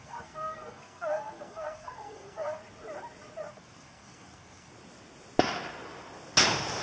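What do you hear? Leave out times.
A pack of hunting hounds giving tongue in the distance, a run of short yelping bays while trailing wild boar.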